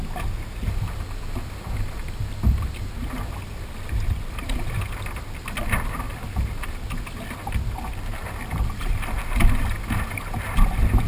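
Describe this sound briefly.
Water swishing and gurgling against the hull and outrigger float of a Hobie sail kayak under way.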